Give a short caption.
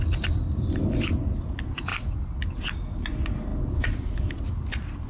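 Knife whittling a green plum-wood spoon blank: irregular short slicing clicks and scrapes as thin shavings are cut away.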